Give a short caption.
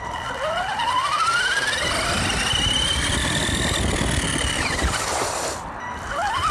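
Electric RC car's motor and drivetrain whining up in pitch as it accelerates, four runs in all, over the rough rumble of its tyres on pavement.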